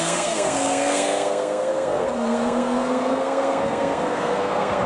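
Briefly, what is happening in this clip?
A car engine running faintly.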